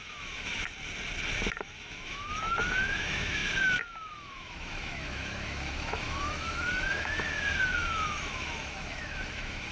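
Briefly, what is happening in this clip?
Police motorcycle siren wailing.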